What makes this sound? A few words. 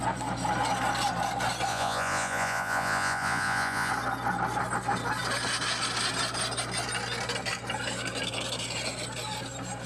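excavator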